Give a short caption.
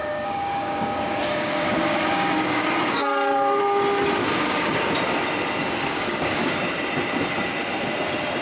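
Diesel-hauled passenger train passing close by.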